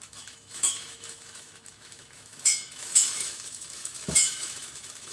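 Clear zip-lock plastic bag crinkling as it is handled over a metal cup, being set up as a double-bagged piping bag. A few sharp clinks and taps come about one, three and four seconds in; the one at four seconds is the loudest and has a low knock.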